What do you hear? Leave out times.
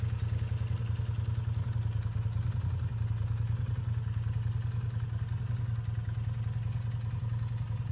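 Moto Guzzi V9 Bobber's air-cooled transverse V-twin idling steadily.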